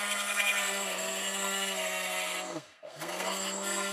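Rotary tool with a small abrasive stone running with a steady whine as it grinds screws set into a plastic gearbox housing into new gear teeth. Near three seconds in it is switched off and spins down, then starts again.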